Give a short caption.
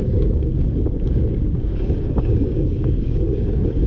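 Steady low wind rumble on the microphone of a camera on a cyclocross bike moving at speed over grass and dirt, with a few faint clicks and rattles.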